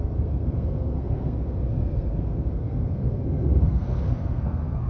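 Steady low road rumble of tyres and wind inside the cabin of a Ford F-150 Lightning battery-electric pickup cruising on the highway, with a brief higher hiss about four seconds in.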